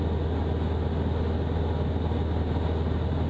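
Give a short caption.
The Robin DR400-180's 180 hp Lycoming four-cylinder engine and propeller running steadily at cruise power, heard inside the cabin: a constant low drone with no change in pitch.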